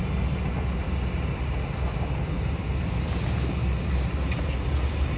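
CSX diesel-electric locomotive standing and idling, a steady low rumble, with a few short hisses in the second half.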